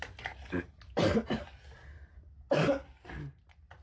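A woman coughs twice: once about a second in and again just under three seconds in.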